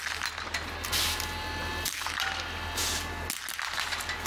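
Biathlon .22 rimfire rifles fired from the prone position: sharp, short cracks from several shooters at irregular intervals, some coming in quick clusters.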